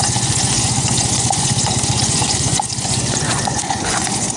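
Food cooking in a pot on a camp stove while a wooden spoon stirs it: a steady hissing, watery sound with a quick low pulsing underneath, and a few light knocks of the spoon against the pot.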